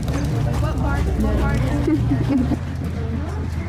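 Horses' hoofbeats on indoor arena footing, with indistinct voices and a low steady hum under them.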